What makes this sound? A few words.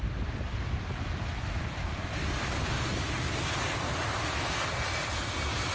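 jet airliner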